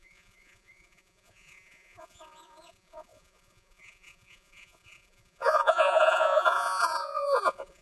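Rooster crowing once: one loud call of about two seconds, starting about five and a half seconds in. Before it, a short, softer call about two and a half seconds in.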